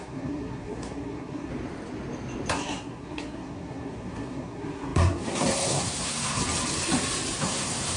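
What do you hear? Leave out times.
A few scattered clinks and knocks.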